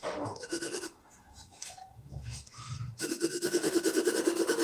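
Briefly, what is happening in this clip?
Pencil scratching on paper while shading a drawing: a few faint, scattered strokes.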